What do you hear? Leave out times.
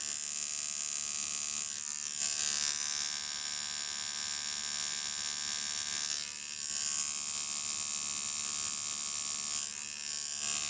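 Custom-built coil tattoo machine buzzing steadily as its needle drives ink into skin.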